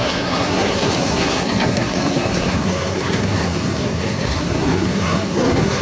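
Steady low hum with an even hiss from a liquid oxygen tanker unloading into a storage tank. A short, louder burst of noise comes about five and a half seconds in.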